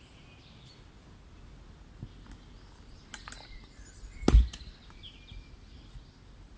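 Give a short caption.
Sawn firewood rounds knocking against one another as they are lifted and handled on a log pile: about a dozen sharp, separate wooden knocks at irregular intervals.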